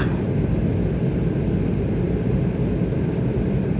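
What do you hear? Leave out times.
Steady cabin noise of a jet airliner in flight, heard from a window seat: a low, even rumble of the engines and rushing air.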